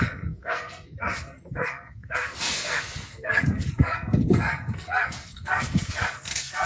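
A dog barking over and over, about two to three barks a second, with a low rumble swelling at times beneath it.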